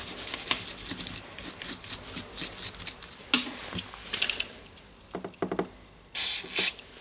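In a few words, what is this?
wire brush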